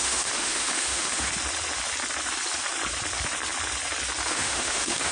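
Coconut-milk curry simmering in a wok, bubbling steadily, with a couple of brief clicks near the end.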